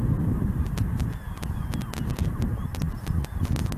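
Field recording on an open mudflat: a steady low rumble of wind on the microphone, with faint bird calls and many scattered sharp clicks.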